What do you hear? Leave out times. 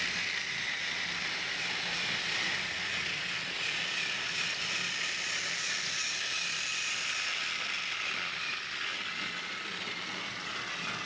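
Motorised plastic toy train running on plastic track: the locomotive's small electric motor whirs steadily and the wheels and coaches rattle along the rails. It grows louder as the train comes close.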